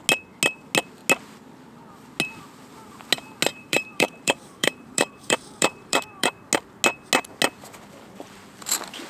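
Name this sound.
hammer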